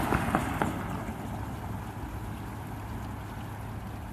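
A car drives close past, its tyre and engine noise at its loudest at the start and fading over the next second, with a few short clicks. Then steady road and wind noise.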